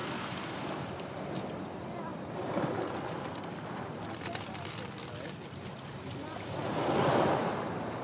Soundscapes > Nature
Nice - Seaside, Waves Crash, Laughter
Recorded on an iPhone SE.